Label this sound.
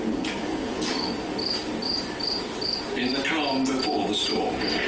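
cricket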